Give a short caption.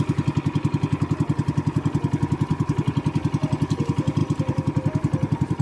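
Small outrigger boat's engine running steadily under way, an even, fast chugging.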